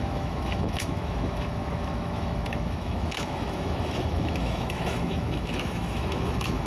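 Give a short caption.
Cabin running noise of a JR 113 series electric train at speed: a steady low rumble of wheels on rail and motors.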